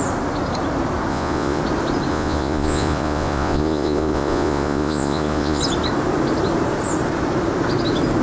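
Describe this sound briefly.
Birds chirping in short, high, scattered calls over a low, steady rumble that swells and fades a little: an NIR 201 Class diesel-electric locomotive approaching at a distance.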